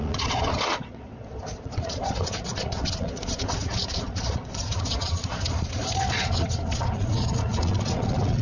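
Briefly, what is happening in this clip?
Small metal freewheeling-hub parts being handled and cleaned by hand: irregular clicks, taps and scraping.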